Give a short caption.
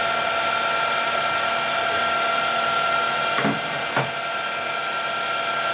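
Metalworking lathe running with a steady whine while machining a metal exhaust tube, with a few brief sharp clicks.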